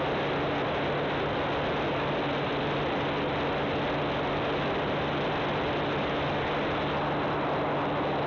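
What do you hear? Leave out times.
Onboard audio of an electric-powered FPV model plane in flight: the motor and propeller run at a steady cruise with a constant low hum, under a loud rush of wind noise. The sound is thin and cut off at the top, as carried by the plane's video-transmitter audio channel.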